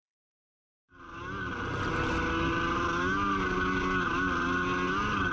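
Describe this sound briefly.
Yamaha FX1 stand-up jet ski's two-stroke engine running under way, its pitch wavering up and down with the throttle over a steady rush of noise.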